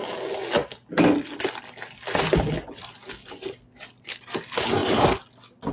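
Plastic bubble mailer crinkling and rustling in several long bursts as a cardboard game box is slid out of it.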